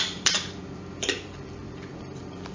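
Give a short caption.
Plastic front cover trim of an Orpat HHB-187E hand blender's handle being pressed onto the housing.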